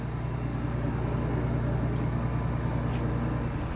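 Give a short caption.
Diesel engine of a flatbed straight truck idling steadily.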